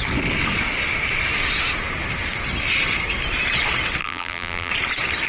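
Water splashing and sloshing as a hooked brown trout thrashes at the surface, with the sharpest splashes about four seconds in.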